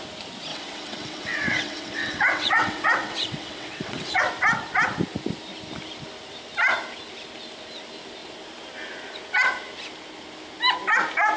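An animal's short, harsh calls, coming in quick groups of two or three and singly about eight or nine times, over a faint steady hum.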